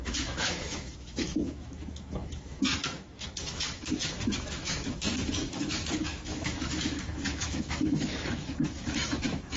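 A small carving knife cutting through a pumpkin's rind in short strokes: irregular crisp crunching and clicking.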